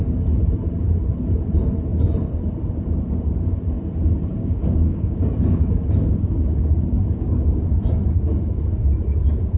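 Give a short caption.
Road and engine noise heard inside a moving Mercedes-Benz car: a steady low rumble from the tyres and engine, with occasional small clicks and ticks from the cabin.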